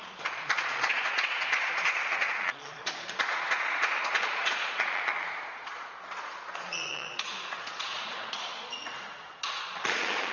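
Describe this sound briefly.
Table tennis rally: the celluloid ball clicking off the bats and the table in quick succession, a string of sharp ticks.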